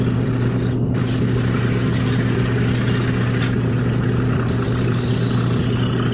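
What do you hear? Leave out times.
Small DC motors of a homemade robot vacuum car running steadily.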